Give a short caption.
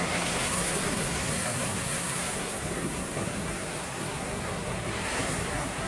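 Road traffic noise with the steady hum of a tour coach's diesel engine as it moves off down the road.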